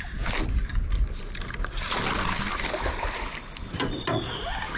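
Water splashing at the surface beside a small boat for about a second, with a sharp click before it and two sharp knocks about four seconds in.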